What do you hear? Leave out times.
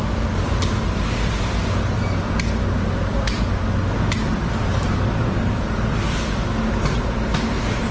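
Steady low machine rumble with a constant hiss.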